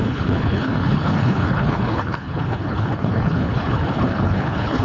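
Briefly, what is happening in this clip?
Train in motion heard from on board a passenger train hauled by a 060-DA diesel-electric locomotive: a loud, steady rumble of wheels on track with some clicks over the rails.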